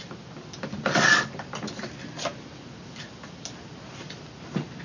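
Paper and craft tools being handled on a work table: a half-second rustling scrape about a second in, then scattered light clicks and taps.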